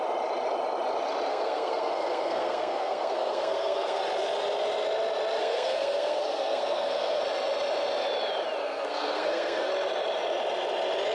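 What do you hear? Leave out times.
Radio-controlled scale model Volvo wheel loader running steadily, its motor and hydraulic drive making a mechanical whine. Its pitch glides up and down as it drives and works the bucket.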